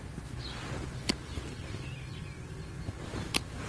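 Two short, sharp snips of hand pruning shears cutting willow shoots, a little over two seconds apart, with faint bird calls in the background.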